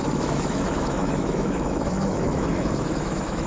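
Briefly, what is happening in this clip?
Helicopter running with a steady, rapid chop from the rotor blades.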